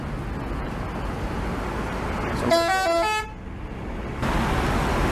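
A tour bus's multi-tone "telolet" horn plays a quick run of stepping notes for under a second, about three seconds in. Underneath is the steady noise of bus engines and traffic.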